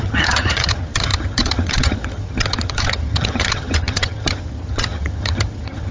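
Footsteps on dry ground and brittle twigs: a run of uneven crunches and knocks, with brief brushing through bare branches.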